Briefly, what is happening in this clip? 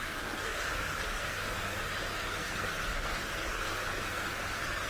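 Running water in a stone-lined channel.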